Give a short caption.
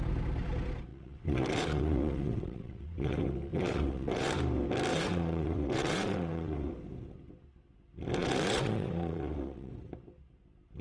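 A short pitched intro sound.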